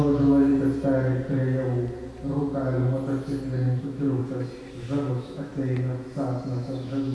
Sudeikiai, Lithuania, poetry readings heard inside the church
poets reading their poetry in the churchyard, I recorded it as heard inside the church